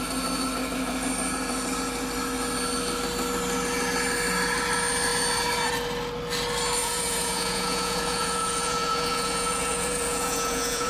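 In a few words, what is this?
power saw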